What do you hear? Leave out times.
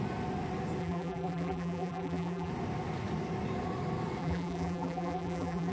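Jet airliner taxiing after landing, heard from inside the cabin: a steady rumble from the engines at idle and the wheels rolling on the taxiway, with several steady whining tones over it.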